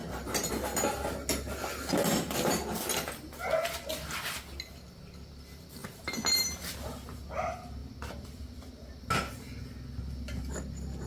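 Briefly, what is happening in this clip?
Metal bicycle parts and hand tools clinking and clanking at irregular intervals as a bicycle is taken apart, with a few sharper clanks among the lighter clicks.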